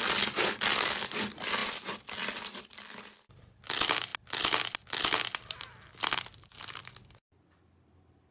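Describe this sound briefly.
Hands squeezing, pressing and stretching fluffy slime, giving runs of many small pops and clicks, with quieter stretches between the clips.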